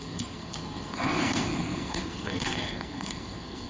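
Silver rounds clicking against one another and against a clear plastic coin tube as they are pushed into it, a tight fit: a handful of short, sharp clicks over a few seconds, the loudest about two and a half seconds in.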